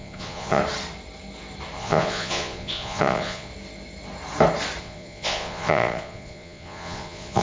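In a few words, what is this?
cleaver chopping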